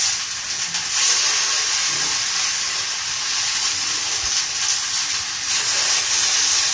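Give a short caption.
Thin potato slices sizzling in mustard oil on a hot tawa (flat iron griddle).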